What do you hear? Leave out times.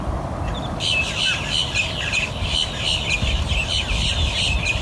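A flock of birds calling.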